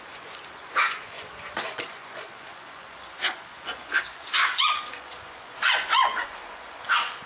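Lhasa Apso puppies yapping: about seven short, high-pitched yips, spaced apart at first, then several in quick succession a little past halfway.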